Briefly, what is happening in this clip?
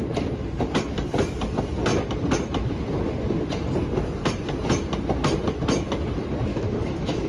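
Southeastern Class 375 Electrostar electric multiple unit running past on the station throat, with a steady rumble and a fast, irregular stream of wheel clicks over rail joints and pointwork.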